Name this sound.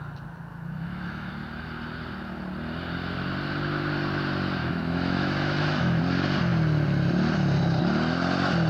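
quad engine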